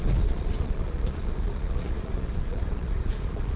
Night outside the convenience store, Late night street, Traffic sound, Seafood Restaurant Vendor, Truck unloading
Binaural recordings, Sony PCM D100+ Soundman OKM II
Donggang Township, Pingtung County, Taiwan